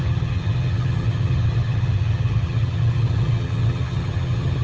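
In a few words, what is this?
turboprop aircraft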